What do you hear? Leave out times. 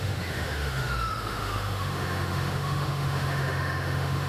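Supercharged 5.4-litre V8 of a RENNtech-tuned Mercedes SL55 AMG, breathing through long-tube headers, revved in several throttle blips. A high supercharger whine winds down after each blip.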